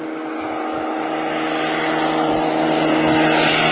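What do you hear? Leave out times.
Cessna AgTruck crop-spraying plane's piston engine and propeller droning as it flies in low.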